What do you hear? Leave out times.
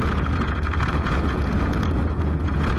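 Bobsleigh runners rumbling and scraping along the ice track, heard from a camera mounted on the sled, with a rush of air over the microphone.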